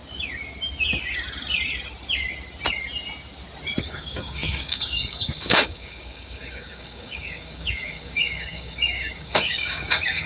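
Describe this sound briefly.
Small birds chirping and calling in short, high notes again and again. A few sharp clicks cut through.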